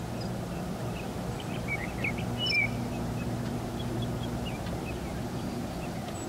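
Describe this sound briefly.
Songbirds chirping and trilling in open sagebrush grassland, many short calls, over a steady low mechanical hum in the background.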